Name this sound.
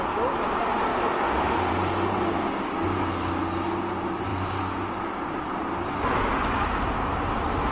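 car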